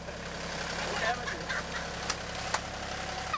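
Roadside ambience: a vehicle engine running steadily with traffic noise, faint voices in the background and two sharp clicks about two and two and a half seconds in.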